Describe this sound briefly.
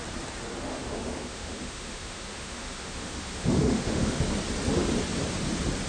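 Thunderstorm.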